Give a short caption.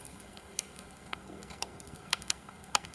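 Wood fire crackling in a fireplace: faint, scattered sharp pops and snaps at irregular intervals.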